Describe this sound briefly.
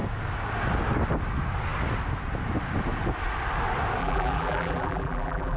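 A moving car's road and wind noise, a steady rumble with a couple of swelling hisses as it rolls along.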